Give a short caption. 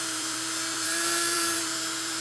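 Dremel rotary tool running at a steady high speed with a steady whine, its bit scrubbing rust and bluing paste out of a small hole in a percussion-lock part.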